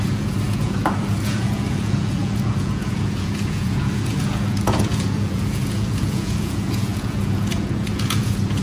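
A steady low machine hum, with a few faint knocks and taps as a knife cuts through a salmon fillet onto a plastic cutting board.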